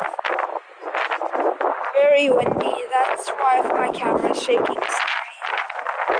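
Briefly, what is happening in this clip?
Indistinct chatter of voices.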